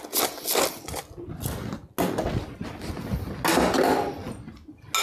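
A hand pepper mill grinding in short twisting rasps over a bowl. After it come kitchen-counter handling sounds: a knock about two seconds in, a louder scraping clatter a little later, and a sharp click with a brief ring near the end.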